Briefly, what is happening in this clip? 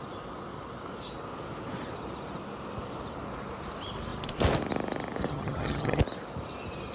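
A cat rubbing and bumping against the phone, giving a few sharp knocks and brushes.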